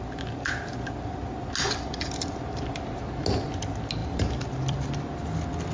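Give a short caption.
Scattered light clicks and taps of small plastic pilot lamps, wires and a screwdriver being handled and set down on a wooden board, about six in all, over a faint steady hum.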